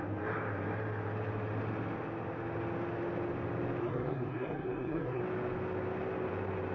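Scania 140-series truck's V8 diesel engine heard from inside the cab: a brief clatter of a gear change at the start, then the engine pulling with a steady drone whose tone rises a little and then holds.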